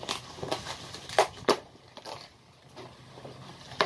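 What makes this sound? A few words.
plastic packaging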